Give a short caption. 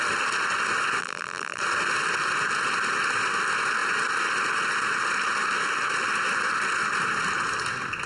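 A large crowd of parliamentarians giving a standing ovation: steady, even applause that holds at one level.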